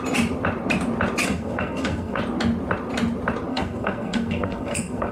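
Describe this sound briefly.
Potter's kick wheel turning.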